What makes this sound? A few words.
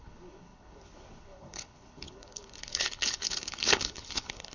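card pack wrapper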